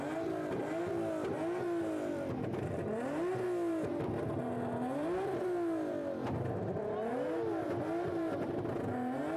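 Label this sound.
car engine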